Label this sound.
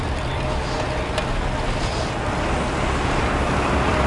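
traffic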